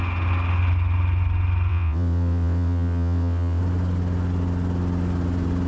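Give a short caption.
Small helicopter running on the ground at idle, its engine and rotor making a loud, steady drone with a deep hum underneath.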